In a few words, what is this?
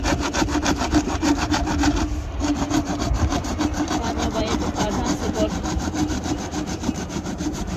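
hacksaw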